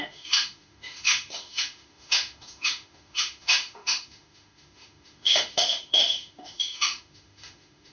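A kitchen utensil tapping and clinking against a bowl or baking pan in a series of short, irregular knocks, with a brief pause in the middle and a few brighter, ringing clinks after it.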